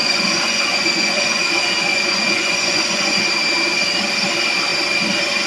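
Ninja Creami ice cream maker running mid-cycle, its motor driving the spinning blade down through a pint of ice cream base. A steady machine whine with two steady high tones over an even hum.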